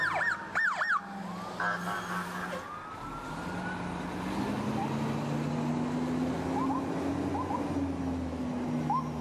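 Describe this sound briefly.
Emergency vehicle sirens on passing police cars.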